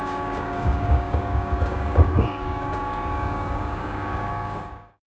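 Steady machinery hum in a motor yacht's engine room, several steady tones layered together, with a few low thuds between about one and two and a half seconds in. The sound cuts off abruptly just before the end.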